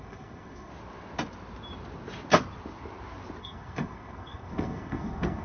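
Footsteps and handling knocks on a wooden deck: two sharp clicks, the second the loudest, then a run of softer thumps near the end.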